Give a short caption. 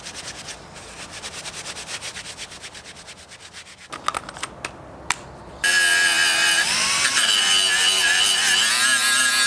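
Rubbing and handling noises with a few sharp clicks.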